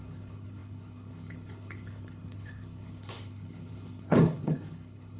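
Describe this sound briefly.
A steady low hum with a few faint small clicks.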